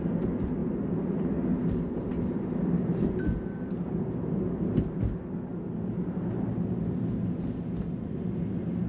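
Steady road and tyre rumble inside the cabin of a Tesla electric car driving on a road, with a brief high beep about three seconds in and a couple of light thumps around four and a half seconds in.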